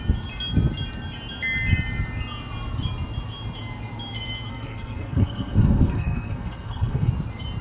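Wind chimes ringing irregularly in gusty storm wind, with wind rumbling on the microphone. Near the end a loud sound about a second long cuts in over the chimes.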